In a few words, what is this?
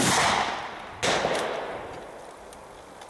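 shotgun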